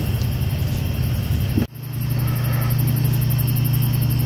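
Crickets chirping in a fast, even pulse over a steady low hum, clearer after a brief dropout about one and a half seconds in.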